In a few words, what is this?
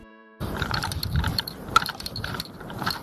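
footsteps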